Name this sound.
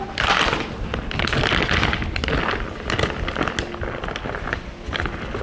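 plastic bag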